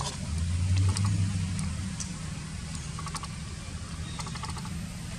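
Low engine rumble of a passing motor vehicle, swelling about half a second in and easing after about two seconds, with faint scattered ticks over it.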